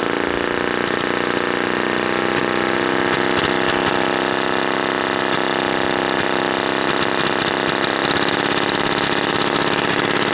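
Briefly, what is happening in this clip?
Small split-cycle two-stroke model engine running steadily.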